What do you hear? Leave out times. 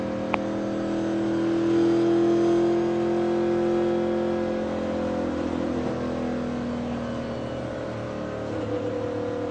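NASCAR Cup car's V8 heard from inside the cockpit, running at part throttle on the lap after the checkered flag, its pitch drifting slowly.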